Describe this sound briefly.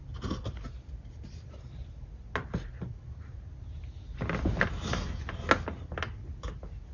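Soft rustling and rubbing of plastic sheets being handled and slid over the plastic carriage of an LK150 knitting machine, with light clicks.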